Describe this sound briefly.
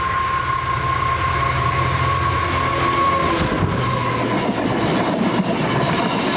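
A train running on the main line.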